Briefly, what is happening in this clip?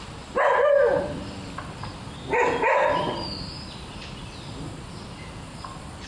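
A dog barking over and over, in bouts of one to three short barks, each dropping slightly in pitch.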